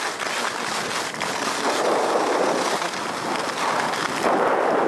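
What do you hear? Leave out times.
Skis scraping and chattering over hard-packed snow while skiing downhill, with a rush of wind on the microphone that swells and fades in waves.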